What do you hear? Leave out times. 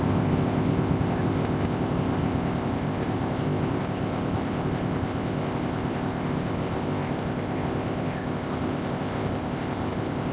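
Boeing 777-300ER's GE90 jet engines and rushing air making a loud, steady roar.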